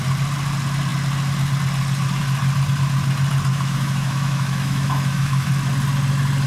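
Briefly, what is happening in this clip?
Mini excavator's engine running steadily while it digs.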